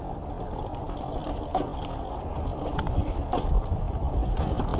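Mountain bike rolling down a dirt trail: a steady rush of wind on the camera's microphone and tyre rumble, broken by several sharp clicks and rattles from the bike as it goes over bumps.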